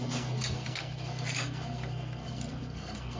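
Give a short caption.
Hand-worked kente strip loom.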